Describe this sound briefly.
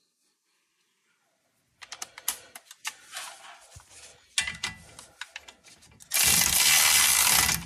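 Hand tools and metal parts being worked on a car's front brake caliper: scattered clicks, taps and scrapes.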